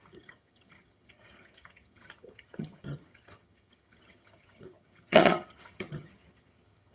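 A mini pig giving a few short grunts, the loudest a little past halfway.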